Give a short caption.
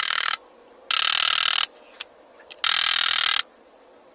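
A chrome hubcap being tapped out with a small mallet.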